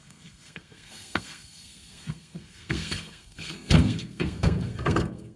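Wheelbarrow being tipped up to dump a load of old hay and straw: a run of thunks and rustling starting about two and a half seconds in, loudest about three and a half seconds in.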